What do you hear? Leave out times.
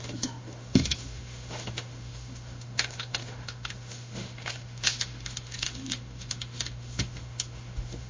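Small plastic mouse-shell parts and tweezers clicking and clattering as a wireless gaming mouse is taken apart by hand.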